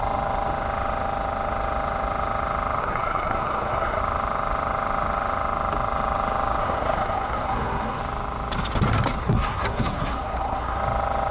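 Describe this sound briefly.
An engine running at a steady pitch.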